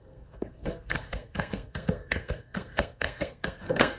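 A deck of oracle cards being shuffled by hand: a quick run of light card slaps and clicks, several a second, starting about half a second in.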